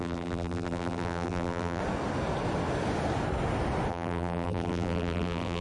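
Wind buffeting the microphone over the rush of breaking surf: a steady noise with a gusty low rumble, growing louder toward the end.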